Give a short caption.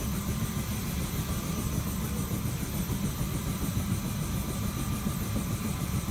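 Military helicopter's turbine engines and rotor running steadily, heard from inside the cabin: a loud, unbroken rumble with a constant high whine over it.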